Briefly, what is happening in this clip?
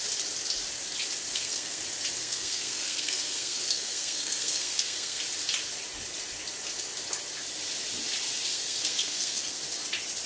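Bollina micro-nanobubble handheld shower head spraying water steadily.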